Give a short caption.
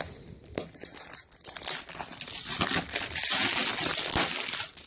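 Clear plastic shrink wrap being torn and peeled off a Blu-ray case.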